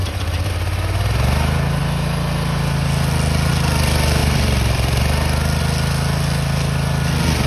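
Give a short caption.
Petrol engine of a tracked stump grinder running at full throttle while its cutter wheel grinds into a stump.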